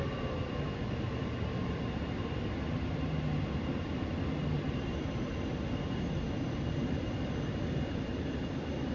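Mumbai Metro MRS-1 train, with BEML-built cars and Hitachi SiC inverters driving permanent-magnet motors, heard from inside the car while running: a steady low rumble of wheels on rail with a thin, constant high whine over it.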